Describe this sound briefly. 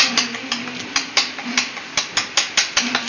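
Kitchen knife blade chopping into a tree trunk.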